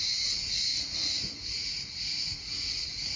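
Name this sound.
insect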